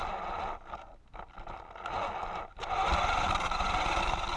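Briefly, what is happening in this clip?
Radio-controlled car's motor and gears running as it drives across the floor, heard close up from on board the car.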